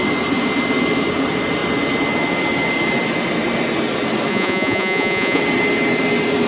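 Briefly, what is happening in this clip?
Hoover SteamVac Dual V carpet cleaner running steadily while extracting a rug, its suction motor giving a loud, even rush with a steady high whine.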